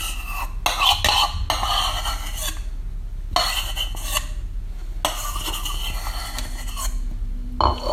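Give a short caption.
A metal spoon scrapes a thick mayonnaise dressing out of a ceramic mug and stirs it into a bowl of macaroni salad. Sharp clinks of the spoon against the mug and bowl come at irregular intervals, with stretches of scraping between them.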